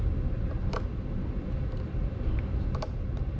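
A handful of sharp clicks from spring-loaded alligator clamps of a battery charger being handled and clipped onto a 12-volt lithium motorcycle battery's terminals, over a steady low hum.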